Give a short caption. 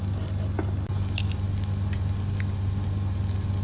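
Chicken wings, mushrooms and an egg sizzling on a hot grill plate, with scattered small pops and crackles over a steady low hum.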